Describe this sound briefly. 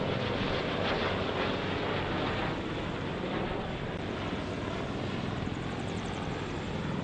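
Military helicopters flying low: steady rotor beat and turbine noise from a CH-53 heavy-lift helicopter and an AH-1Z Viper attack helicopter.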